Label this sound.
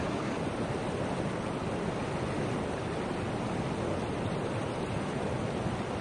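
river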